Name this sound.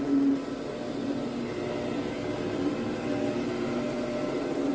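carpet agitator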